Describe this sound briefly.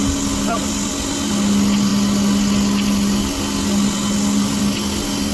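Pressure washer running with a fine jet nozzle blasting water onto concrete paving slabs: a loud, steady spray hiss over the machine's low motor hum.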